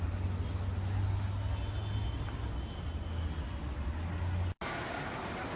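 Steady low rumble of vehicle engines in street traffic. About four and a half seconds in it cuts off abruptly and gives way to the even, hissing din of a large indoor hall.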